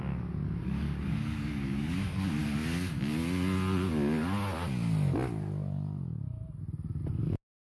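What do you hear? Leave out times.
Dirt bike engine revving hard and easing off again and again as it climbs a dirt hill, its pitch rising and falling with the throttle.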